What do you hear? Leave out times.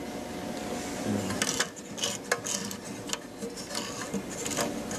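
Hands handling a fiber optic illuminator's metal case and turning its intensity knob: scattered rubbing and small clicks.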